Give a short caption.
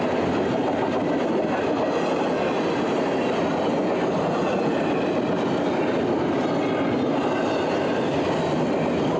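Double-stack intermodal freight train's container well cars rolling past: a loud, steady rumble and clatter of steel wheels on the rails.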